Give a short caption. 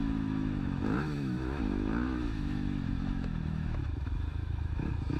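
Motocross bike engine revving up and down again and again as the bike is ridden hard around a dirt track, climbing in pitch on each run and dropping off between, heard on board at close range.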